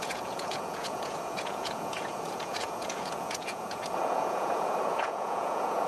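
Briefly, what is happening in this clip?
Plastic packaging of dried spaghetti being cut open and handled, a run of small crinkling clicks.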